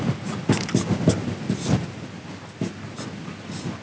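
Whiteboard marker writing on a whiteboard: a few faint short strokes in the first two seconds, then near silence.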